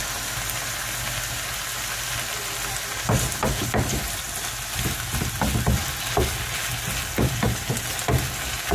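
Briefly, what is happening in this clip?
Chicken and onions sizzling in a frying pan as coconut-garlic puree is fried in. A wooden spatula scrapes and knocks against the pan in irregular sharp strokes as the mixture is stirred.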